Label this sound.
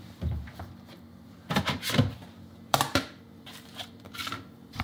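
camera handling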